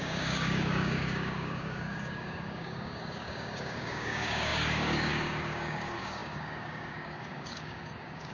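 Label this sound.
vehicle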